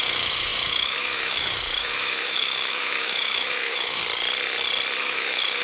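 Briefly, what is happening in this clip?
Musashi WE-700 corded electric weeding vibrator running with its vibrating tines worked into the soil to loosen weed roots, a loud buzzing whose pitch wavers as the load changes.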